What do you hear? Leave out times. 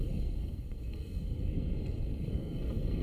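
Wind buffeting a helmet camera's microphone on a mountain bike descending a dirt forest trail, with tyre noise and small rattles and clicks from the bike.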